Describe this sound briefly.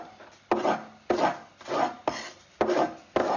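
Large kitchen knife dicing raw potato slices on a wooden chopping board.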